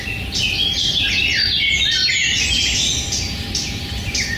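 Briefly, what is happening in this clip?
Several songbirds singing and calling together, a dense, overlapping mix of chirps, trills and rapidly repeated notes.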